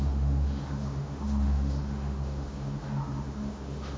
Belfast, Belfast, Reino Unido - Singing pipe
At the back of the engineering building at Queen's, an abandoned pipe modulates the dialogue between a leaking hose and the street.
Zoom H2n in XY setup